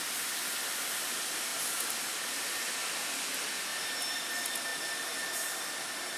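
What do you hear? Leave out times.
Rubber-tyred Wenhu Line metro train running along the elevated concrete guideway past the station: a steady whooshing hum with a thin whine at times.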